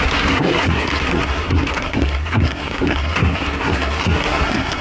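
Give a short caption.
Heavy rain pelting a truck's windshield and roof, heard from inside the cab over the low hum of the moving vehicle, with frequent irregular low thumps.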